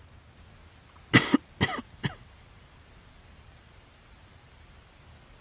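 A man coughing three times in quick succession about a second in, the first cough the loudest: a sick man's cough. A faint steady patter of rain lies underneath.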